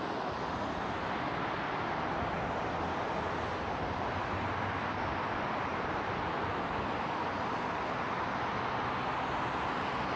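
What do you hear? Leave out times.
Jet engines of Boeing 737 airliners on the runway.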